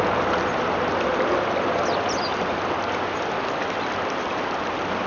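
Steady rush of river water flowing over rocks, with a short bird chirp about two seconds in.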